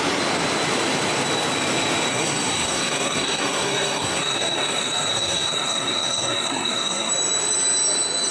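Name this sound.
train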